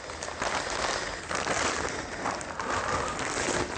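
Plastic postal parcel bag being pulled and torn open by hand: continuous crinkling and rustling of the plastic, with a few sharper, louder crackles.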